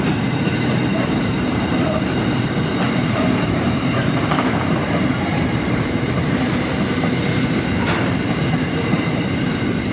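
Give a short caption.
Long freight train of open hopper wagons rolling steadily past: a constant rumble of steel wheels on rail, with a few sharp clanks and faint high squeal from the wheels.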